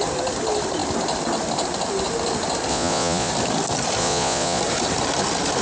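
Gauge 1 Aster Rebuilt Merchant Navy live-steam locomotive simmering in steam, with a fine rapid crackle and ticking and one sharper tick about four seconds in. Faint pigeon-like cooing in the background.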